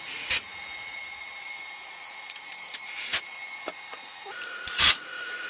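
Workshop assembly on a steel-tube frame: three loud sharp knocks and several lighter ticks as parts and bolts are handled, over a faint steady high whine.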